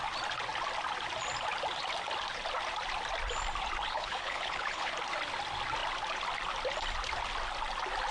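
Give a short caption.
Shallow forest stream trickling and bubbling steadily over rocks, a continuous even babble.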